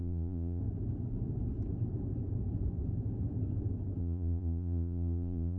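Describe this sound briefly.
Cabin noise of a Bombardier Dash 8 Q400 turboprop airliner taxiing after landing: a steady low drone from the engines and the ground roll.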